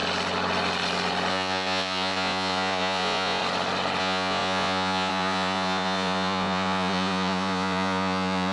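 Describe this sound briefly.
John Deere 8400's six-cylinder diesel on an open straight-pipe exhaust, running steadily under load while pulling a five-furrow plough.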